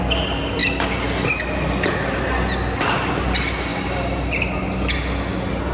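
Badminton rally: sharp racket strikes on the shuttlecock, roughly one every half second to second, mixed with short high squeaks of court shoes on the mat, over a steady low hum in a large hall.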